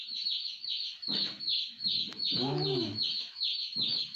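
A steady, even run of high bird chirps, about four a second, each one falling in pitch. A short low voiced hum comes a little past halfway.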